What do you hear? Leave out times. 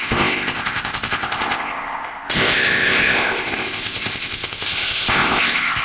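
Sustained automatic gunfire.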